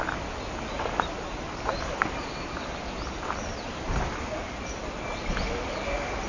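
Footsteps of a person walking, uneven knocks about once a second, over a steady outdoor hiss.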